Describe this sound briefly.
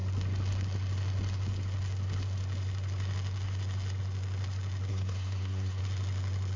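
Shielded metal arc (stick) welding.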